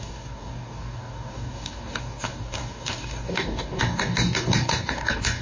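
Kitchen knife chopping garlic on a plastic cutting board: a few scattered taps, then a quick even run of about a dozen chops, roughly six a second, past the middle. Oil starts sizzling loudly at the very end.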